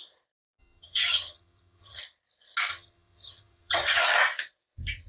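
A spatula scraping and knocking against the inside of a pressure cooker while masala with mint and coriander leaves is stirred and fried: a run of short, irregular scrapes, the loudest and longest about four seconds in.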